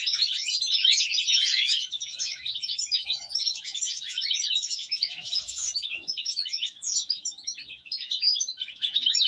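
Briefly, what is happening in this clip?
A flock of European goldfinches chirping and twittering together in a dense, high chatter.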